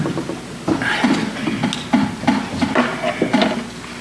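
A congregation finding the announced hymn: faint, scattered rustles and light ticks and knocks of hymnal pages turning and people shifting.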